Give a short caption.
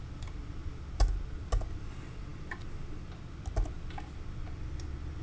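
Sporadic clicks from a computer mouse and keyboard being worked, over a steady low hum.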